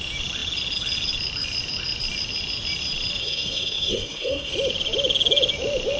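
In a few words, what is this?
crickets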